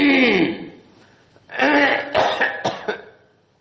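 A man clearing his throat and coughing in two bouts: a short one just after the start, then a longer, broken-up one about one and a half seconds in.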